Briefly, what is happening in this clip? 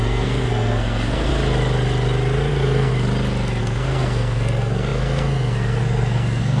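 Side-by-side UTV engine running steadily at low revs, with small rises and falls in pitch as it crawls over a rocky trail.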